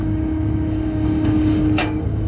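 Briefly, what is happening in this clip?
Compact track loader's diesel engine running steadily with a constant whine.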